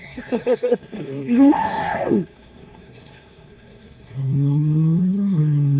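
Angry bull bellowing: a loud call about one and a half seconds in whose pitch rises and then falls, then a long, low, drawn-out bellow that starts near the end.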